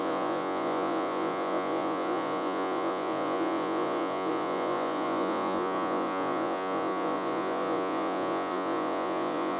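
Milling machine spindle running steadily while a center drill spots a hole in a steel parting blade.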